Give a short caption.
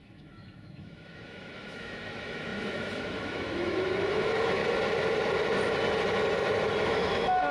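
CFR Marfă class 40 (060-EA, LE 5100 kW) electric locomotive running light.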